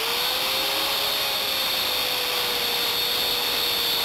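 Angle grinder with a cut-off disc cutting through a steel exhaust header pipe held in a bench vise. Its motor tone rises a little over the first second as it comes up to speed, then holds steady under the cutting hiss.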